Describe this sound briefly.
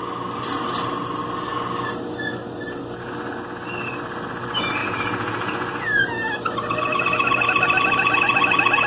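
Waterslager canary singing.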